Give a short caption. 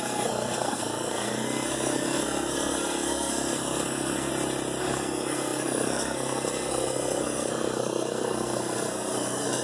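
Arctic Cat 375 4x4 automatic ATV engine running steadily while riding.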